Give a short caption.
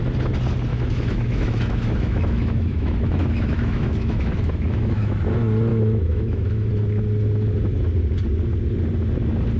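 Engine of a 1400 cc class autocross race car, heard from inside its stripped cabin, pulling hard under racing load.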